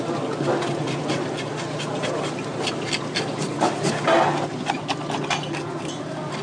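Short scraping and clicking strokes of hands and a tool working a whole fish on a wet wooden cutting board, two or three a second and loudest about four seconds in, over a steady low hum and water running from a hose.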